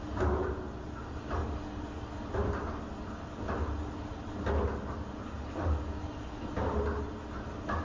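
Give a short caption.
Tea-rolling machine running.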